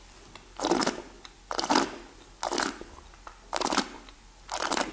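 A wine taster slurping air through a mouthful of red wine to aerate it on the palate: five short slurps about a second apart.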